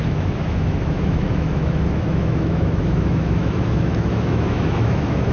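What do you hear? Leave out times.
The filming vehicle's engine running steadily at low speed, a low even drone under rumble and wind noise on the microphone.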